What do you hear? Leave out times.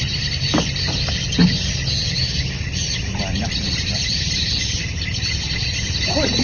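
Steady high-pitched chorus of insects in the surrounding grass, over a low steady rumble.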